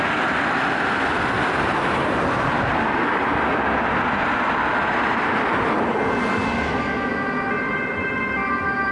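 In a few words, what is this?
ambulance siren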